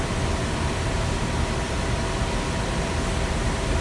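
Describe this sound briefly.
Steady mechanical rushing noise with a low rumble, the background drone of a machine shop, with a couple of faint steady hum tones running through it.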